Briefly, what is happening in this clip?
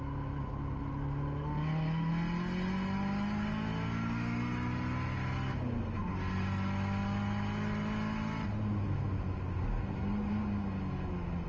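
Nissan S13's SR20DET turbocharged four-cylinder engine at full load on track, its pitch climbing hard, dropping sharply at the gear changes, and falling back when off the throttle for corners before pulling again.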